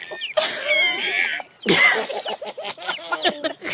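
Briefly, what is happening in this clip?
A baby laughing in several breathy bursts of giggling.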